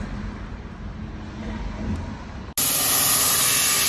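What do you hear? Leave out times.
Pressurized spray cleaner hissing against an aluminium transmission oil pan.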